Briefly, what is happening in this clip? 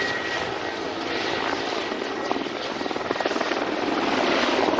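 Mil Mi-35 Hind attack helicopter flying low: its rotor and turbine engines make a steady, dense noise with a thin high whine that comes and goes.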